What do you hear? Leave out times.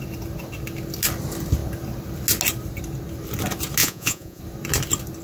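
Flush cutters snipping excess component leads off the back of a soldered circuit board: about half a dozen sharp snips, irregularly spaced.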